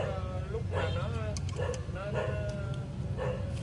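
A dog yelping and whining over and over: a string of short, high, wavering calls, several each second, over a steady low hum.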